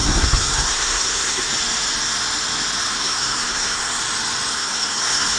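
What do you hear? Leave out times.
Vacuum cleaner running steadily with a high hiss, its hose sucking wood chips and dust out of freshly V-bit-engraved lettering.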